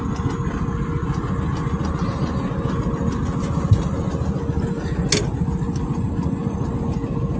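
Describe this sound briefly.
Boat motor idling steadily.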